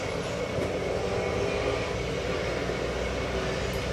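Steady rumbling background noise with a faint low hum and no distinct events.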